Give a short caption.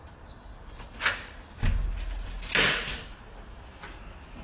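Keys jingling faintly at the lock of a metal-framed glass entrance door.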